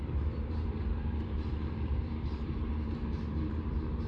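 Ship's diesel engines running steadily: a low drone with a steady hum over it.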